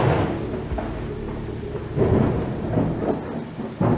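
Thunderstorm: steady rain hiss with deep rolls of thunder, the loudest at the start and another about two seconds in.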